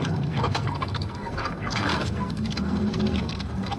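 A few light metal clicks and taps as scooter muffler mounting bolts are fitted and threaded in by hand, over a low background murmur.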